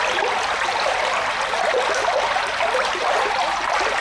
Lithuania, Utena, at the tube
November 2011